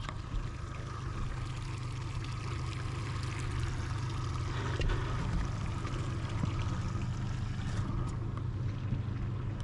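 Yamaha 90 SHO outboard idling with a steady low hum while water washes along the boat's hull, with a few knocks on the boat; the loudest is a sharp knock about four and a half seconds in.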